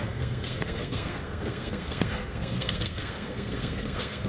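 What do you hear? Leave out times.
Dry sand-cement crumbles and grit crushed and squeezed by hand in a clay pot, giving a dense, continuous run of small crunches and crackles as bits fall back into the pot.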